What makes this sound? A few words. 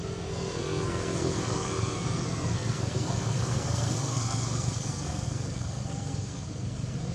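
vehicle engine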